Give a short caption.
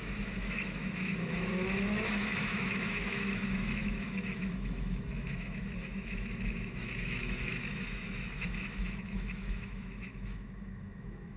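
Sports car engine running under load.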